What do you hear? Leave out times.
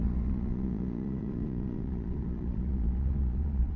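Motorcycle engine running under way.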